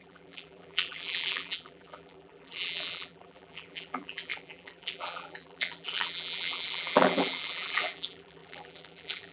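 Cold spicy bibim-myeon noodles being slurped in several wet sucks, the longest lasting about two seconds near the end. Short clicks of chopsticks on bowls come in between.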